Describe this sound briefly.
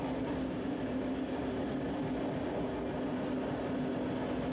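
MÁV M43 diesel-hydraulic locomotive running close by, its engine's steady low drone mixed with the rolling noise of wheels on rail, heard through an open coach window.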